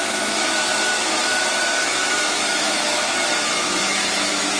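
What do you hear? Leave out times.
Upright bagless vacuum cleaner running steadily.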